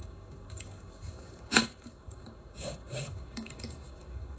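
Handling noise from a plastic electric travel mug on a counter: one sharp click a little under two seconds in, then a few softer taps and clicks.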